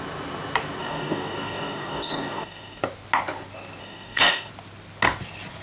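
A metal spoon knocking against a stainless steel saucepan: one ringing clink a little over two seconds in, then a few short, sharper knocks, the loudest about four and a half seconds in.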